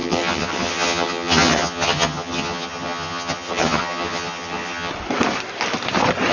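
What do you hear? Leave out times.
Camera handling noise: irregular rustling and crinkling against the microphone, with scattered clicks and knocks.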